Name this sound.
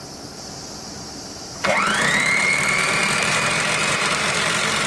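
hand mixer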